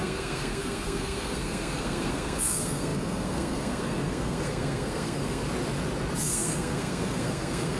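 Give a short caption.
Electric commuter train pulling into a station platform: a loud steady rumble of wheels and running gear.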